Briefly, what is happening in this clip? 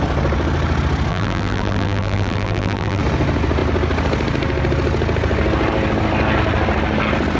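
Pitts Special S2-A aerobatic biplane, its six-cylinder Lycoming engine and propeller at power on a low pass.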